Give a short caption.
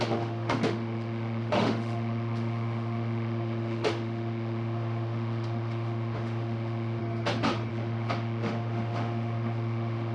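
Jenn-Air dishwasher running its rinse-only cycle.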